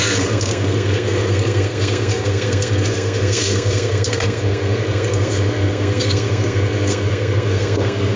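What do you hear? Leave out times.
Tap water running into a sink while a cloth is rinsed and wrung.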